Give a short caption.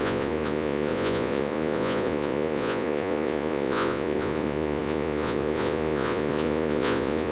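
Plastic 3x3 Rubik's cube being turned by hand, its layers clicking and clacking in quick, irregular runs of twists over a steady low hum.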